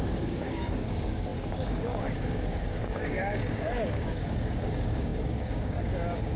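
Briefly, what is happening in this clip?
Wind buffeting the microphone on a moving open cable car: a steady low rumble, with short bursts of voices and laughter over it.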